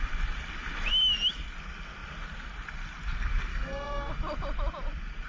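River rapids rushing past an inner tube in a steady hiss of moving water. About a second in, a brief shrill high-pitched tone rises and holds, the loudest sound; near the end, a short wavering vocal sound from a person.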